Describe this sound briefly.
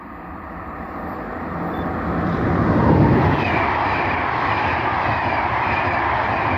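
SNCF BB 26000 electric locomotive hauling a rake of Corail coaches past at speed.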